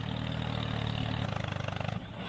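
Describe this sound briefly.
A tractor engine running steadily.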